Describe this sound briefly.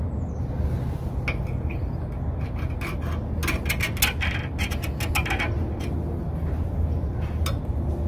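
A steel pick scratching around the edges of a steel cam tab gusset held against the frame's control arm mount, scribing its outline: irregular short scrapes and clicks in clusters.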